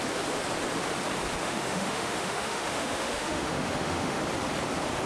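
Waterfall pouring close by: a loud, steady rush of falling water with no let-up.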